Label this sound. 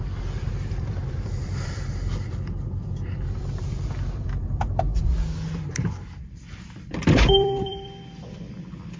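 car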